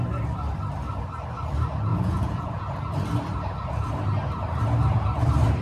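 Six-cylinder demolition derby cars' engines running, a low rumble, with a thin high-pitched pulsing tone over it for the first few seconds.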